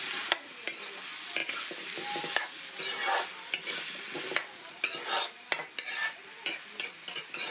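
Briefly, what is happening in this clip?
Potatoes and onions frying in oil in a metal kadai, sizzling steadily, stirred with a metal spatula.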